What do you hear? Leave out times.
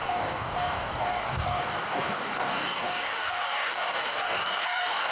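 JR East E657 series limited express electric train passing at speed.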